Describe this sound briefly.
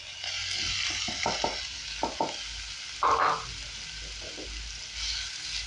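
Raw minced beef sizzling steadily in hot cooking oil in a frying pan, just tipped in.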